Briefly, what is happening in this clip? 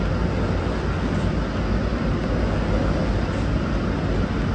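Steady, loud drone of running machinery with a low hum beneath it, unchanging throughout.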